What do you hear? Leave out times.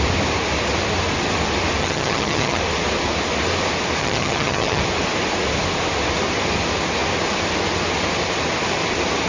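Heavy rain pouring down steadily, a dense unbroken hiss.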